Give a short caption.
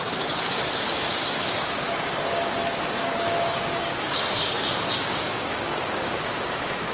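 Steady rush of a shallow forest stream flowing over rocks. Songbirds sing short, rapid high trills over it several times, one of them ending in a run of quick falling notes.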